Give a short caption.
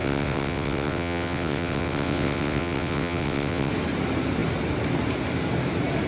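Heavy rain falling steadily onto a wet, puddled street, an even, unbroken hiss.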